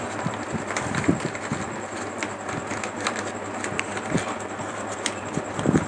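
Newspaper being crumpled and squeezed by hand into a small ball, with irregular crinkling and crackling of the paper.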